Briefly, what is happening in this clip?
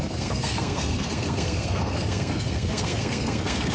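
Moving passenger train heard from beside its coaches: steady running noise and rushing air, with wheels clattering over the rail joints.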